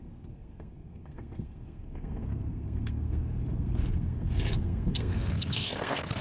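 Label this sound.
truck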